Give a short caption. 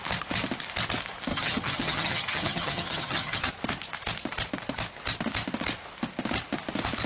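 A barrage of aerial fireworks.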